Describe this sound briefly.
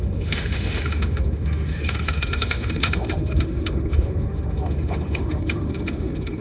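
Fishing reel giving quick, irregular clicks as a hooked fish is wound in, over a steady low rumble.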